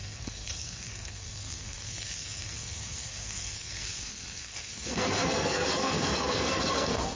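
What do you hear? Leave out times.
Mixed vegetables sautéing in melted butter in a frying pan.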